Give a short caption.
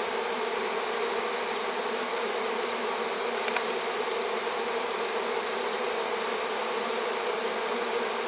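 Steady buzzing of a swarm of honeybees around their opened feral nest as the comb is cut out.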